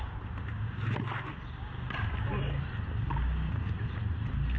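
Frontenis rally: a ball cracking off racquet strings and the fronton wall, roughly one sharp hit a second with the loudest a little after a second in, over a low rumble.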